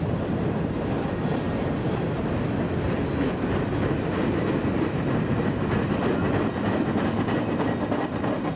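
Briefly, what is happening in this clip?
Freight train cars rolling past slowly: a steady rumble of steel wheels on rail with dense clicking as the wheels cross rail joints.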